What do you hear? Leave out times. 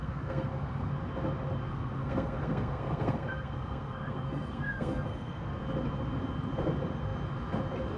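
E721-1000 series electric multiple unit running at a steady speed, heard from inside the powered cab car: an even rumble with a constant faint tone on top, scattered small squeaks and a few light clicks.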